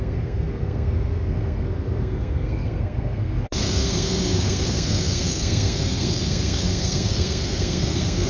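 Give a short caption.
A steady low rumble.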